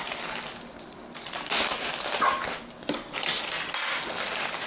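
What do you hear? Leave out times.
Plastic bag crinkling and cardboard packaging scraping as a bagged speaker is pulled from its box, with scattered sharp clicks and knocks of handling.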